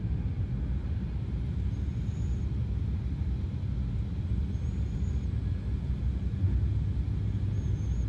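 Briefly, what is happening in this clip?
Steady low rumble of jet airliner cabin noise in cruise flight, heard from inside the passenger cabin.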